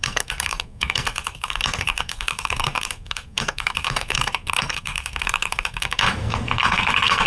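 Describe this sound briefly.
Continuous typing on a stock Keychron Q60 mechanical keyboard with a gasket-mounted aluminium case and Gateron G Pro Red linear switches: a dense, steady run of keystroke clacks.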